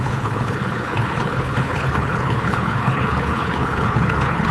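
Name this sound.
model train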